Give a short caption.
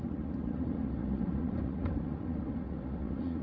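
A steady low rumble, with a few faint ticks over it, that starts and stops abruptly.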